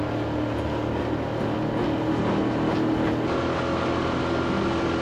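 Small tiller-steered outboard motor running steadily at speed, driving a small aluminium boat across the water.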